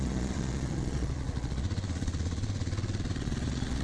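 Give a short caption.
Quad bike (ATV) engine running while being ridden, the throttle opening and easing off so the engine note swells and drops back several times.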